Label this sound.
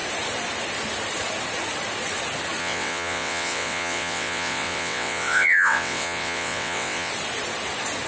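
myna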